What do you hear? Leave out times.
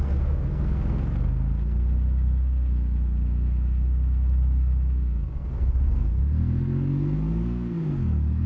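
Mercedes-Benz G-Class engine running under load, revving up and falling back again and again as the SUV sits stuck in mud.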